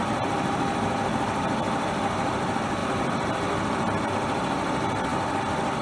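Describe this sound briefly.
Milling machine running an end mill along a slot in a Myford Super 7 lathe cross-slide, cutting the shallow recess for a DRO magnetic scale: a steady machining hum and cutting noise.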